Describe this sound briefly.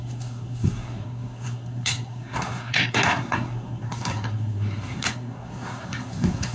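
Copic alcohol marker nibs scratching on paper in many short strokes, with a few louder clicks as markers are handled and swapped. A faint steady low hum runs underneath.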